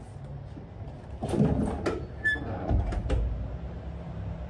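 A door being pulled shut: a cluster of sharp knocks and clicks from the door and its latch, with a brief squeak in the middle.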